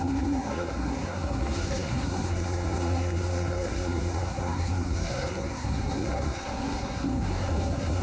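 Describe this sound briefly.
Diesel engine of a hydraulic excavator running steadily under working load while digging wet soil, with a deep hum and tones that shift a little as it works.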